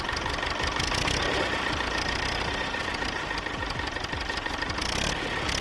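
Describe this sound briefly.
OM 513R tractor's four-cylinder inline diesel engine running steadily, with a cast-iron block and head.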